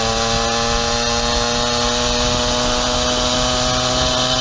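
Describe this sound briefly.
50cc two-stroke pocket bike engine on a motorized bicycle running under way, its pitch climbing slowly and steadily as it picks up speed.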